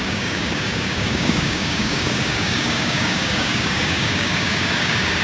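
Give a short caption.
Steady rushing hum of an electric inflatable blower fan running continuously to keep a bouncy castle inflated.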